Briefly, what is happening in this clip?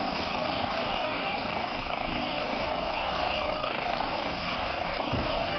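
Eurocopter EC135 helicopter with twin Turbomeca Arrius turbine engines running at takeoff power, its main rotor and engines loud and steady as it lifts off and climbs away.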